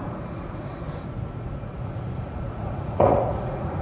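A chef's knife slicing through a grilled hot link on a wooden cutting board, with one sharp knock of the blade on the board about three seconds in.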